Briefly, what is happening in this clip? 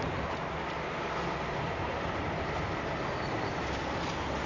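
Steady engine and road noise of a moving car, heard from inside the cabin.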